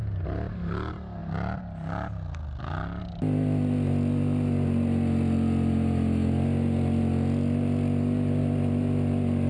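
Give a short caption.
Quad ATV engine running under way at a fairly steady speed, close to the microphone.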